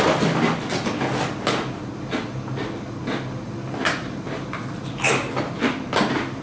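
Crinkly foil chip bag rustling as a hand reaches in, then a few sharp crunches as a Lorenz Crunchips X-Cut ridged potato chip is bitten and chewed, starting about four seconds in.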